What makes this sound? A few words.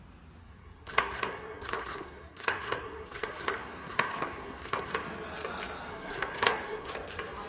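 sound sculpture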